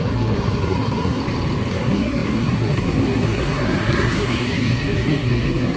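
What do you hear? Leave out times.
Diesel engine of a Mercedes-Benz coach idling steadily.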